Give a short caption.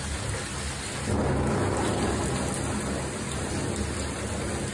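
Torrential wind-driven typhoon rain pouring down in a steady hiss.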